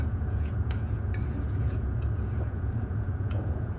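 Steel knife edge stroked across a DMT Extra Fine diamond plate, a soft scraping rub, while the edge is deburred at a slightly higher angle.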